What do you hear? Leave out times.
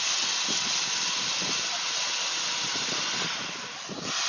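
A few knocks.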